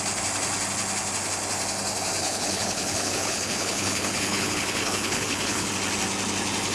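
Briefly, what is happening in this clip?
Engine-driven grain auger running steadily, carrying shelled corn up into a grain bin, with a constant low hum.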